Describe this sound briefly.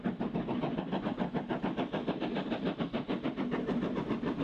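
Steam locomotive hauling a passenger train while working under steam, its exhaust beating fast and steadily.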